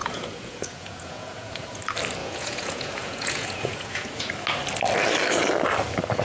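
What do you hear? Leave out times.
Close-miked eating sounds: fingers squishing and mixing rice with mutton curry gravy, with wet clicks and chewing.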